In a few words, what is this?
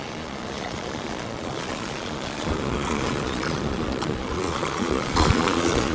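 ocean waves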